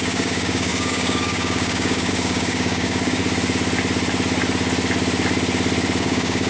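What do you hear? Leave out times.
Large sawmill band saw running steadily, its drive giving a constant loud hum with several steady tones, as logs and boards are worked through the blade.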